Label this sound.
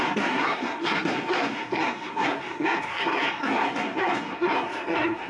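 scraping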